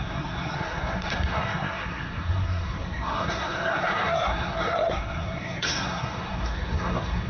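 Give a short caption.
Soccer ball being kicked and slamming against the boards of an indoor turf arena, with sharp knocks echoing in the large hall.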